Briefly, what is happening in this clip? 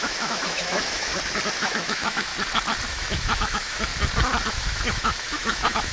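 Flock of domestic ducks quacking in many short, overlapping calls.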